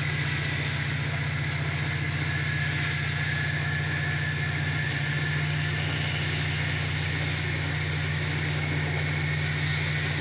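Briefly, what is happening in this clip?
Diesel passenger train's engine running steadily as the train travels, heard from inside the carriage: a constant low drone with a thin, steady high whine over it.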